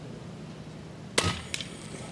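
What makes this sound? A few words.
air rifle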